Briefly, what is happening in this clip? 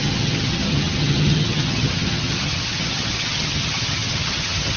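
Heavy rain falling steadily, a constant hiss, with several low rumbles that swell and fade.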